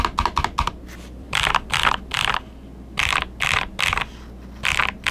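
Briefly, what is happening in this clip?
Typing on a Hexgears Immersion A3 low-profile mechanical keyboard with Kailh switches. It starts as quieter steady typing on the silent linear switches.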